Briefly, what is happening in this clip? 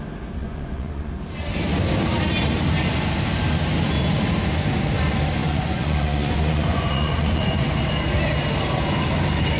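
Sydney Metro Alstom Metropolis driverless metro train pulling away from the platform, the whine of its electric traction drive rising in pitch in several tones as it accelerates.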